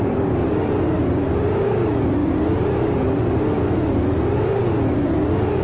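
Experimental soundtrack drone: several overlapping tones weaving slowly up and down in pitch and crossing one another, over a steady low rumble and hiss, with no break.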